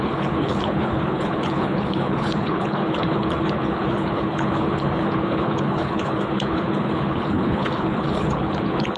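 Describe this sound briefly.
Close-up eating sounds: fingers mixing rice and chicken curry on a plate, with chewing and many small clicks and squelches of the mouth, over a steady background hum.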